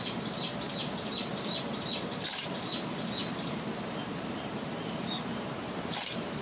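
A small bird faintly singing a quick run of a dozen or so short, high notes, each dropping in pitch, about three a second, which stops about halfway through. Three brief bumps, near the start, about two seconds in and near the end, stand out as the loudest sounds over a quiet outdoor hush.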